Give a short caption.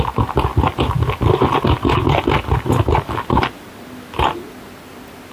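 Whisk beating creamed butter, sugar and egg in a glass bowl: fast scraping strokes in two long runs with a short pause between them. A few separate louder knocks and scrapes come before the runs.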